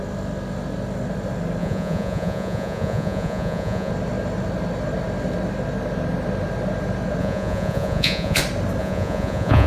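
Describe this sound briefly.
Steady hum of a rolled-ice-cream machine's refrigerated frozen pan running.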